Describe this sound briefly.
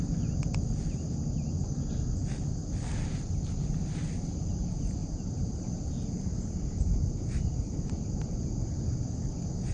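Steady high insect chorus over a continuous low rumble, with a few faint clicks.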